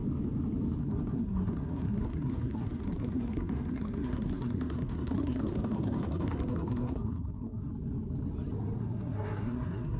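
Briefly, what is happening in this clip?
A car engine running steadily.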